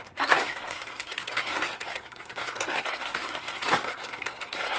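Clear plastic packaging crinkling and crackling loudly as it is handled and opened by hand, a dense run of crackles throughout.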